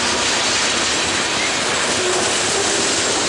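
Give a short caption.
Freight cars of a long mixed freight train rolling past: a steady, even rush of steel wheels on rail.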